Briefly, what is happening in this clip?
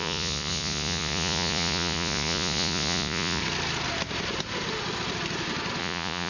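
Homemade amphibious ATV's V-twin engine starts and runs steadily, driving a propeller that churns water in a tank.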